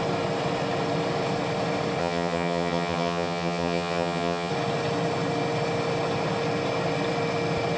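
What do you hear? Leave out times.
CNC milling machine cutting thin aluminium plate with a small end mill: the spindle runs with a steady whirring cut and a constant high tone.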